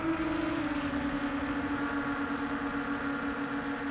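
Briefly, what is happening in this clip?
Multirotor drone's electric motors and propellers buzzing steadily, heard from the drone itself.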